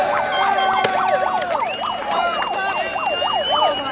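A siren-like wail that sweeps rapidly up and down in pitch, several overlapping, about three or four times a second. A steady high whistle joins about halfway through.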